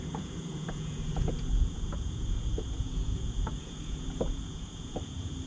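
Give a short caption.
Low rumble of wind and water against a small aluminum fishing boat, with scattered knocks and clatter on the hull as a pickerel is brought aboard and handled.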